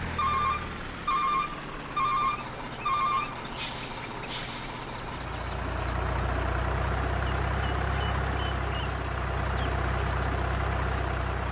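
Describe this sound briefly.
Heavy truck sounds.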